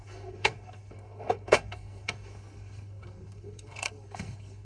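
A handful of short, sharp clicks and knocks as objects are handled and a tin box is lifted off a glass display shelf, over a steady low hum.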